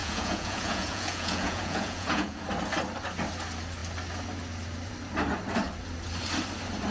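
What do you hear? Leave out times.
Hyundai crawler excavator's diesel engine running steadily under load while its attachment breaks up a concrete building, with frequent irregular cracks and crunches of concrete and rubble breaking and falling.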